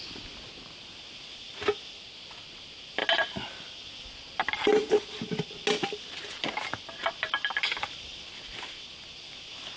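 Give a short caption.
Bushcraft gear being handled on a ground sheet: a string of sharp clacks and knocks as wooden and metal tools are picked up and set down.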